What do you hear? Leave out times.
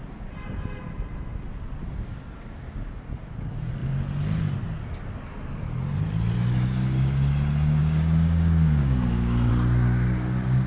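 Downtown street traffic: cars and trucks passing.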